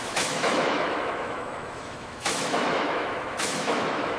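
Loud bangs, four in all: two close together right at the start, then two more about a second apart in the second half. Each trails off slowly in a long echo.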